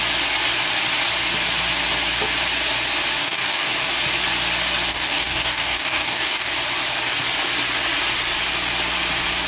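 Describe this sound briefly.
Ribs sizzling steadily as they sear in oil in a skillet, with a few light clicks of tongs turning the pieces.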